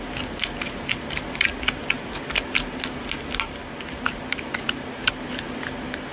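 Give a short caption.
Homemade PVA-and-borax slime being pressed and kneaded by fingers on a glass tabletop. It gives sharp, sticky clicks and pops in irregular flurries, with a few short lulls.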